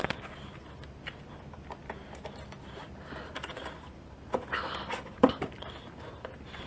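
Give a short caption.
Crinkling and clicks from a protective foam sheet and tape being handled.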